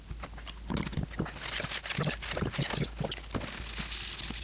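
Light clicks and knocks of small metal lathe parts being handled and set down, a few to the second. Near the end this gives way to a steady rubbing hiss as a paper towel wipes the lathe bed.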